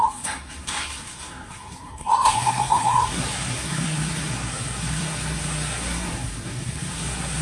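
Crossing-line perkutut (zebra dove) singing twice, at the start and about two and a half seconds in: each phrase a rising opening note followed by a quick run of rolling notes. From about two and a half seconds in, a steady low hum and hiss sits underneath.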